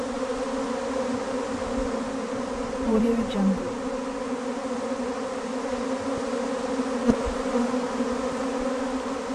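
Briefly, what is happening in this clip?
Honeybees massed at a hive, humming as a steady, layered drone.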